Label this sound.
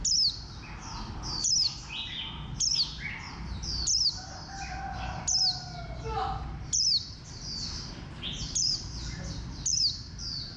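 white-eye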